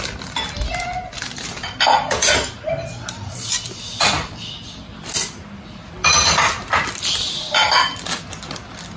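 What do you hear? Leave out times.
Metal spoon clinking and tapping against a hotpot and dishes: a scattered series of sharp clicks and knocks, with some voices in the background.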